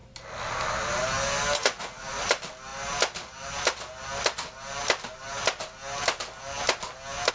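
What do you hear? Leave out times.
Nerf Raven dart blaster firing.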